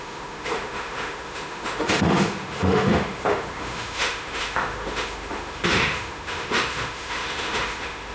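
Small wooden stools and a low wooden table being moved and set down, giving a series of separate wooden knocks and bumps. The loudest knock comes about two seconds in, with a few more over the next second, and another two around five and a half and six and a half seconds in.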